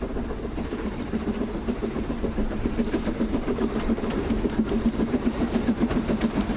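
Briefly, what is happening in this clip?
A train running past close by, its wheels clattering steadily over the rail joints for the whole stretch.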